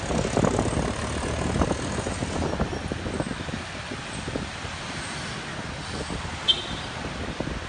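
Street traffic: motor vehicles running along a busy city road, loudest in the first two seconds as one passes close, then a steady rumble. A brief high-pitched chirp comes about two-thirds of the way through.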